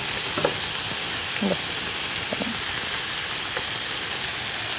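Chicken-thigh shish tawook skewers, with peppers and tomatoes, sizzling steadily in a hot grill pan as they are turned with tongs.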